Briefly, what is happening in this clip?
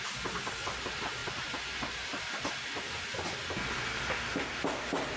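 Leather boot being worked with shop tools.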